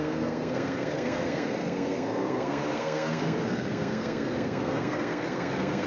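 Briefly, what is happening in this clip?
A pack of dirt-track racing motorcycles lapping a tight indoor flat track, several engines overlapping and revving up and down without a break, inside a large arched hall.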